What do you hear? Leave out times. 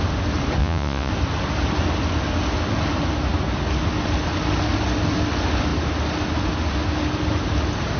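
Wind buffeting the microphone over choppy harbour water, a steady rushing noise heaviest in the low end.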